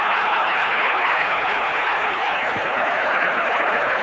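Large football-stadium crowd cheering a goal, a loud, steady wall of noise.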